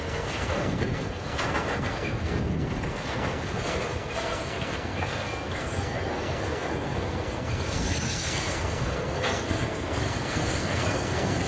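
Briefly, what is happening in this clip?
Freight train of tank wagons rolling past close by: a steady rumble of steel wheels on the rails with rapid clicking and clacking over the rail joints, and a few brief high-pitched patches now and then.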